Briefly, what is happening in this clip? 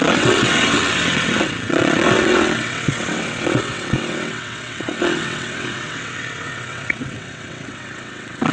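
Kawasaki dirt bike engine running under load off-road, the throttle opening and closing so the pitch climbs and falls.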